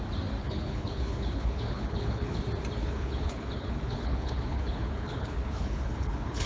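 Outdoor ambience: a steady low rumble with faint high chirps repeating about three times a second, and a brief rustling burst near the end.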